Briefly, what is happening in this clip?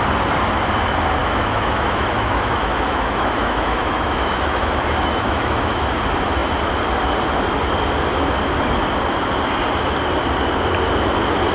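Steady, even outdoor background rush with a low rumble.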